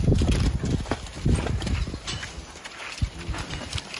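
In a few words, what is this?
calf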